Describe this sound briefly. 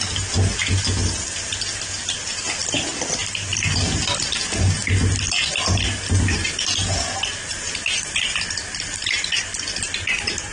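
Okra sizzling as it deep-fries in hot oil in a metal karahi, with a wire-mesh skimmer scraping and clinking against the pan as the okra is scooped out. The clinks come irregularly over the steady sizzle, a few sharper knocks standing out.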